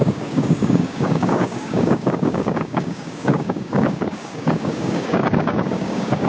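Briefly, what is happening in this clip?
Passenger train running along the track, heard from an open carriage window: steady wheel-and-rail noise with rapid clattering over the rails.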